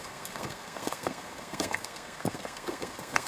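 Footsteps of several people walking over river stones and gravel: irregular sharp clicks and knocks of stones shifting underfoot, a few per second.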